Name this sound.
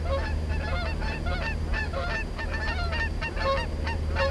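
goose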